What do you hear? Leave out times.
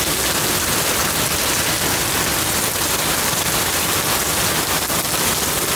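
Heavy rain pouring onto wet asphalt pavement: a steady, dense hiss with the sharp ticks of individual drops splashing through it.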